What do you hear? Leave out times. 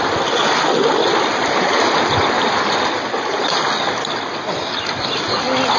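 Sea water sloshing and lapping among the rocks of a shallow cove, swelling and ebbing with the waves.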